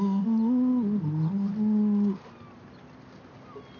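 A person humming a short wordless tune in a few held notes, stepping up and down, for about two seconds before breaking off.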